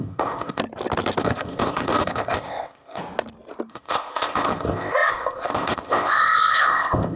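Rapid clattering clicks and knocks of a Nerf-battle scuffle with the camera jostled, then a long high-pitched yell near the end.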